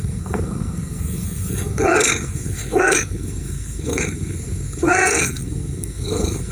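Ragdoll cat purring steadily while being brushed, with four or five brief meows over the purr.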